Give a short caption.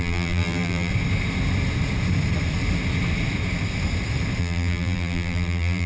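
Steady rush of airflow through the cockpit of a Schweizer 1-34 glider whose canopy is held partly open, on final approach.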